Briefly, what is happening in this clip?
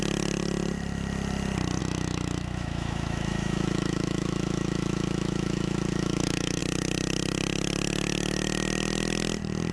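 Honda Monkey 125's single-cylinder four-stroke engine running under way, its note dropping and climbing again several times as the throttle and gears change.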